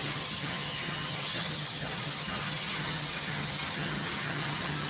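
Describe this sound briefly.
CNC router with a carousel automatic tool changer running: a steady hiss throughout.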